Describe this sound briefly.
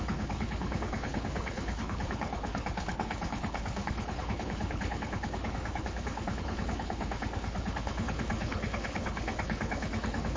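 Mahindra Yuvraj 215 tractor's single-cylinder diesel engine running steadily with a rapid, even firing beat, close up from the driver's seat.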